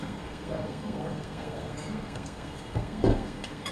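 Cutlery clinking against a plate, one sharp ringing clink at the start, then a dull knock a little after three seconds and a few light clicks, over faint conversation in the background.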